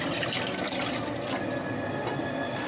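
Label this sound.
pouring water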